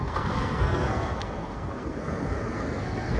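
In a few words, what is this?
sea waves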